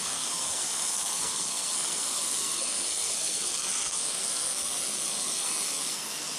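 Steady rushing hiss of water pouring over a small spillway: an even, pitchless noise that eases slightly about six seconds in.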